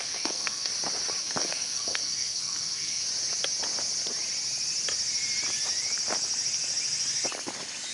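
A steady, high-pitched insect chorus that stops abruptly about three-quarters of the way through. Under it, scattered clicks and knocks from a tarp being handled and footsteps on gravel.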